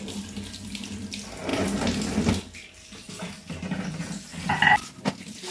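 Kitchen tap running into a stainless steel sink, the water splashing as sweet potatoes are rubbed clean by hand under the stream. A short sharp sound about five seconds in is the loudest moment.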